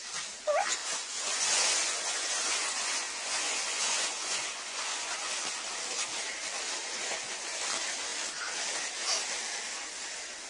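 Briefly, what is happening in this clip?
Footsteps rustling and crackling through dry leaves and fallen palm fronds.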